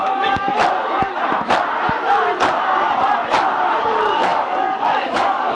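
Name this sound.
chest-beating crowd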